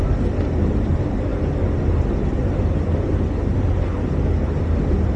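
River tour boat's engine running with a steady low drone, heard from on board.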